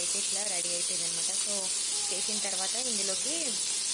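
Fish steaks frying in oil in a shallow pan, a steady sizzle under a voice talking.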